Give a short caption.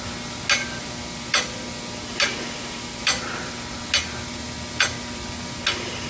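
Wooden-geared Black Forest-style clockwork mechanism ticking steadily.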